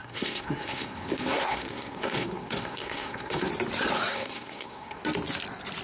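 Wooden spoon stirring shredded chicken, salsa verde and melted cheese in a nonstick pan: a run of uneven wet, squishing strokes with the spoon scraping the pan.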